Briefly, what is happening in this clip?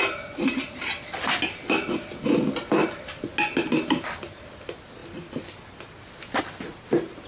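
Steel tyre levers clinking and scraping against the chrome rim of a spoked motorcycle front wheel as the tyre bead is levered over it. The sharp metallic clinks come in irregular bursts, some with a short ring.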